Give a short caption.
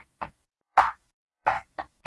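Chalk writing on a blackboard.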